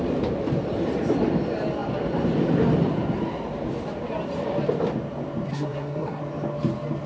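MI84 RER A electric multiple unit heard from inside the carriage while running: continuous wheel-on-rail rumble with scattered clicks from the track. A steady low hum comes in about four and a half seconds in.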